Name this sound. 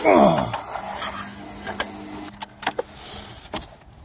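power ratchet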